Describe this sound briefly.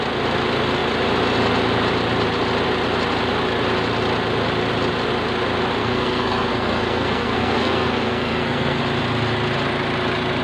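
Small petrol engine running steadily at constant speed, belt-driving a mini rice mill that is milling rice.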